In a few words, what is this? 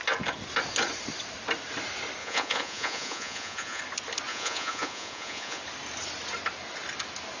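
ratchet wrench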